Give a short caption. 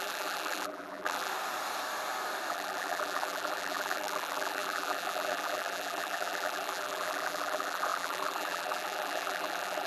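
Vertical band saw running and cutting small pieces of sheet metal.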